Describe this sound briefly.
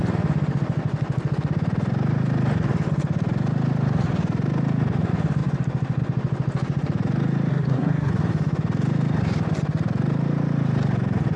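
Wolf Rugby 150cc scooter's engine running at low speed.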